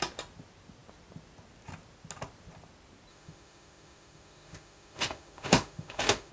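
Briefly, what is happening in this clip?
Soft, scattered clicks of fingers pressing the push buttons on a Schlage BE365 keypad deadbolt to enter the code.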